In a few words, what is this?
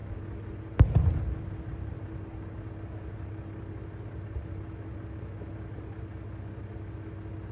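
fireworks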